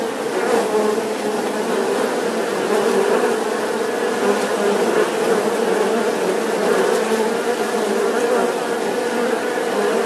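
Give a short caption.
Many bees buzzing together in a steady, unbroken drone.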